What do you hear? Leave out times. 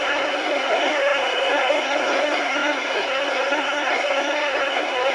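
Indexable end mill with APMT 1003 carbide inserts milling a metal block at 1600 RPM, 1 mm deep.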